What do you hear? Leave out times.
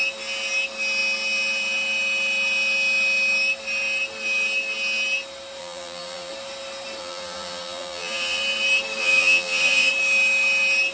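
CNC router spindle cutting a maze pocket into a wood board, the cutting noise coming and going in short runs as the bit moves back and forth.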